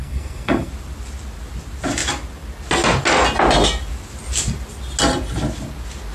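A steel ruler and a metal combination square handled against a pine board on the workbench: several knocks and metallic clatters, the loudest cluster about halfway through as the ruler is lifted away and the square set down.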